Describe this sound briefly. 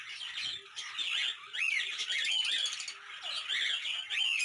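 A colony of lovebirds calling: many short, high calls overlapping without a break.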